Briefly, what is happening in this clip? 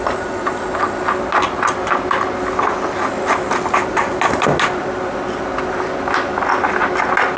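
Small plastic clicks and taps, in irregular runs of quick ticks, as water-level indicators are pressed and twisted into the cell openings of a tubular lead-acid battery, over a faint steady hum.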